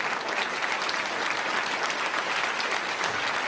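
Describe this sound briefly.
Long, steady applause from a large audience.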